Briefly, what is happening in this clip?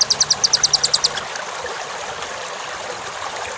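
A velvet-fronted nuthatch (rambatan) calling in rapid, high-pitched trills of sharp notes.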